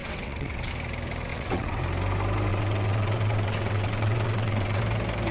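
Diesel engine idling with a steady, low, knocking drone that grows louder about one and a half seconds in.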